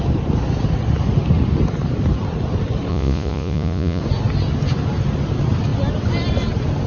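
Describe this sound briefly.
Road traffic at a city junction: a steady low engine hum under the noise of passing cars.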